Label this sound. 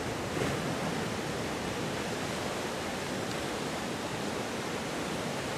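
ocean waves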